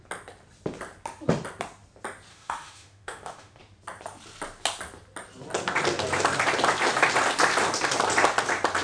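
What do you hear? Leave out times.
Table tennis rally.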